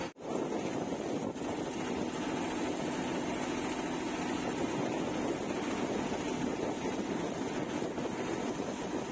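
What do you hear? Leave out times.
Heavy monsoon downpour: a steady hiss of rain on a flooded street, with a motorcycle engine running low underneath.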